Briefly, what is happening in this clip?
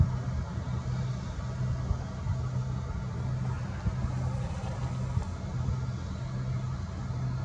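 Low, steady vehicle-like engine hum with a regular pulsing.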